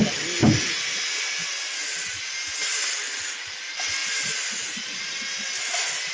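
A steady hiss with a faint high whine under it, and a few soft knocks as bottles are turned in the hand.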